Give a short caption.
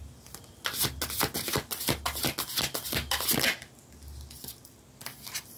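A deck of tarot cards being shuffled by hand.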